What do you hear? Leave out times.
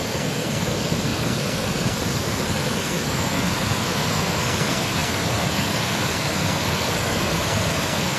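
Small waterfall rushing over rock ledges.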